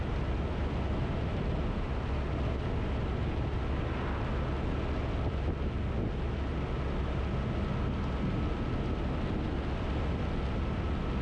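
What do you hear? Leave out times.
Triumph Tiger 1200's three-cylinder engine running steadily at cruising speed, with a low, even drone and wind rushing over the microphone.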